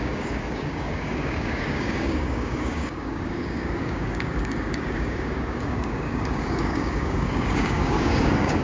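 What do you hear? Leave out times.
City street traffic: buses and cars passing in a steady stream of engine and tyre noise, swelling and easing as vehicles go by.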